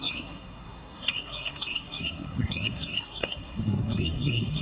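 A songbird chirping over and over in quick runs of short falling notes, with a couple of sharp clicks partway through. A low rumbling noise comes in about two and a half seconds in and is the loudest thing near the end.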